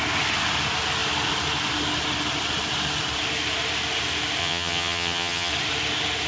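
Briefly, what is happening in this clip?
Budd RDC's electric roof-mounted radiator cooling fan running steadily, a loud rush of air with a steady hum, over the low running of the car's Detroit Diesel engine at operating temperature. The fan is turning the right way, blowing air as intended.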